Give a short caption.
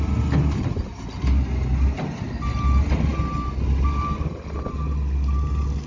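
Case 721 wheel loader's diesel engine running under load.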